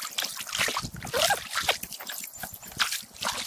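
Kayak paddle strokes: the blades dipping into calm water with water dripping and trickling off them. A brief rising chirp about one and a half seconds in.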